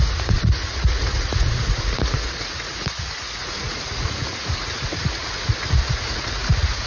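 Light rain pattering steadily, with soft footsteps on the forest floor and two sharp clicks about two and three seconds in.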